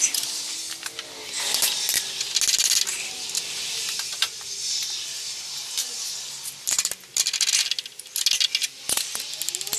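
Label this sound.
tap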